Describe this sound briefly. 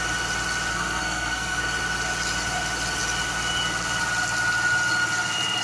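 US Jetting 4018 sewer jetter's engine and high-pressure pump running at a steady speed with a constant whine.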